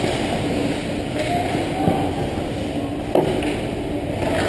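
Ice hockey play around the goal: skates on the ice and voices echoing in the rink, with one sharp, loud hard knock about three seconds in.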